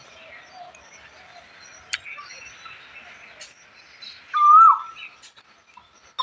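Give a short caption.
Birds calling.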